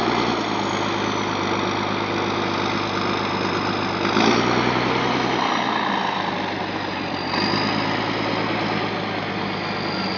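Wheel loader's diesel engine running under load as it works its bucket into a pile of sand-salt mix, a steady engine sound whose note shifts about halfway through. A thin high whine joins in near the end.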